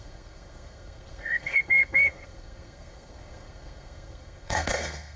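Two shotgun shots fired a fraction of a second apart at doves in flight, with a short low rumble after them. Earlier comes a quick run of four high whistled notes.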